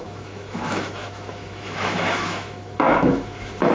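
Soft rustling as hands work dough on baking paper, then two sharp knocks with a short ring, a little under a second apart, as the metal baking tray is gripped and moved.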